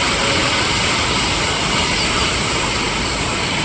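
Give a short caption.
A long, steady 'sss' hiss breathed out slowly through the teeth: the lung healing sound of Taoist Qi Gong, made fairly audibly.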